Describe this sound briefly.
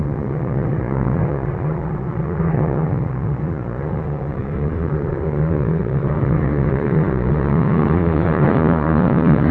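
Avro Lancaster bomber's four Merlin piston engines droning as it flies low overhead, growing steadily louder to a peak.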